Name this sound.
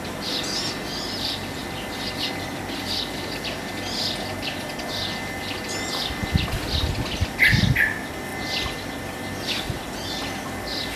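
bird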